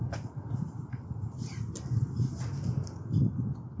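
Wind buffeting the microphone: an uneven low rumble that gusts and is loudest a little before the end, with a few faint clicks.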